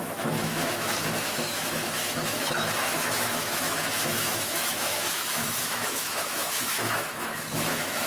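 Grooming scissors snipping through a small dog's coat: a run of light metallic clicks, with one sharper click about two and a half seconds in, over a steady hiss.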